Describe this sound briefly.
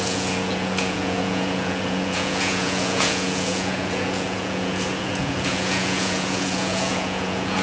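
Vertical pillow-pack form-fill-seal machine running while it packs cooking oil into sachets: a steady mechanical hum.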